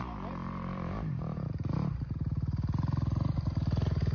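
Motorcycle engine revving up and down a few times, then pulling on a steady note that gets a little louder.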